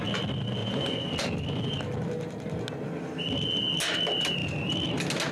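Referee's whistle blown in two long steady blasts, signalling the end of the airsoft game. A few sharp clicks fall between the blasts, and a quick run of clicks starts near the end.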